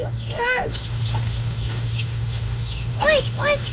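Chickens clucking: arched calls about a second in and twice more near the end, with short high peeps in between.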